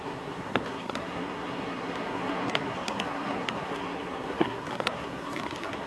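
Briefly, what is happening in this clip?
Steady rain, an even hiss of falling drops, with a few sharp taps standing out above it.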